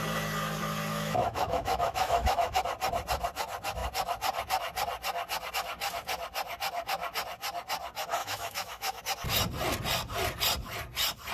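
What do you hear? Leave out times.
Electric jigsaw running and cutting through a wooden board.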